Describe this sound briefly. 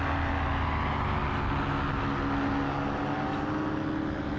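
A motor engine running steadily, its pitch drifting gently up and down.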